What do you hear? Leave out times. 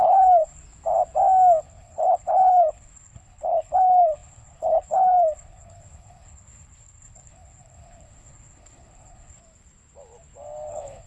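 Spotted doves cooing.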